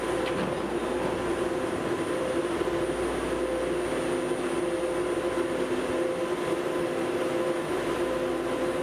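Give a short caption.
BART train coming into the station and braking to a stop.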